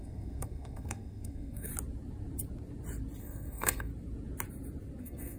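Brass wax seal stamp being lifted from sealing wax and handled: scattered faint clicks and taps, with one sharper click about three and a half seconds in.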